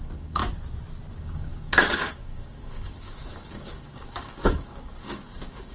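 Hands working wire into a grapevine wreath: scattered light clicks and crackles of vine and wire, with a short, louder rustle about one and a half seconds in.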